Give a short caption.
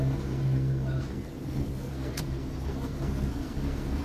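Motorboat engine running steadily under way, with a steady rushing noise over it.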